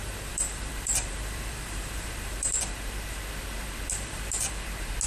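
Computer mouse buttons clicking: scattered sharp clicks, several in quick pairs like double-clicks.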